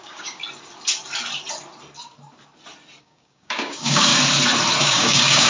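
A few faint clicks and knocks of handling, then, after a short silence, water pouring steadily from a bowl of chicken pieces through a plastic colander into a stainless steel sink as the chicken is drained.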